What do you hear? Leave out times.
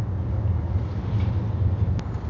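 Steady low rumble of a car being driven on a city street, heard from inside the cabin.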